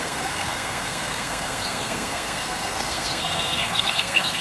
Les Vans, France - Birds, pneumatic-drill, cars and plane
France métropolitaine, European Union, 4 April